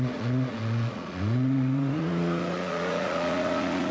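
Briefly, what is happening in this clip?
Off-road 4x4's engine revving in short bursts.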